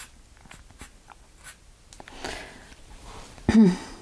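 Felt tip of a Sharpie marker scratching lightly on paper in short strokes as skin-tone shading is coloured in. A brief voiced sound comes from the person colouring a little before the end.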